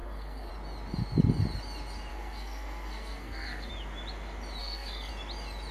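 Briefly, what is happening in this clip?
Birds chirping and calling steadily over a low hum, with a few short lower calls now and then. There are two brief low bumps.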